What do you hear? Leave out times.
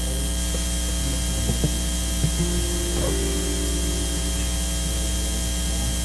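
Steady electrical mains hum with its low buzzing overtones.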